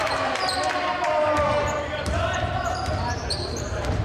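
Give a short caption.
Many spectators' voices overlapping in a gymnasium, with a basketball bouncing on the hardwood court during play.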